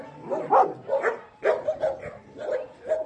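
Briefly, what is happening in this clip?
Dogs barking.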